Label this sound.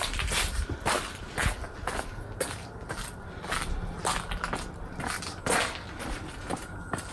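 footsteps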